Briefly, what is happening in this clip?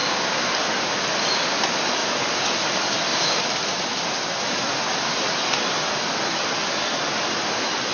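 Steady outdoor background hiss.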